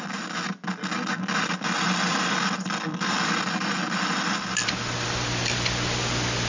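Hissing static noise with a low buzz and brief dropouts; a little under four and a half seconds in it changes to steady white-noise static over a low mains-style hum, with a few faint ticks, like an analogue TV screen showing snow.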